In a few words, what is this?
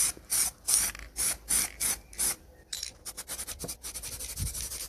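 file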